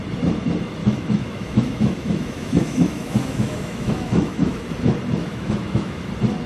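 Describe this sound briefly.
Seoul Metro Line 1 electric train running out of the station.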